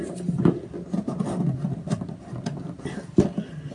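Light handling sounds of a cardboard shipping box being opened: scattered soft taps, scrapes and rustles, with a couple of sharper knocks near the end.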